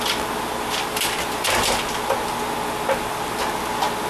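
A few light clicks and knocks as a fork pokes baked potatoes on a metal baking sheet, the clearest a little under two seconds in, over a steady background hum.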